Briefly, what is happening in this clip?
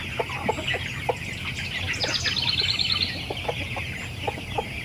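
A flock of young broiler chickens peeping and calling steadily.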